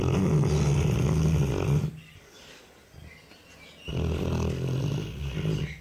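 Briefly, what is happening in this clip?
Large dog snoring in its sleep.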